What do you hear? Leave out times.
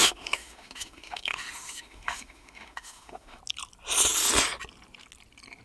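Close-up eating sounds of a person chewing spicy braised chicken with glass noodles, with three loud slurps of the noodles.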